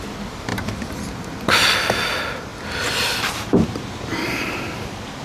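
A person sniffing or breathing close to the microphone a few times. Two sharp clicks come about one and a half and three and a half seconds in, the first the loudest.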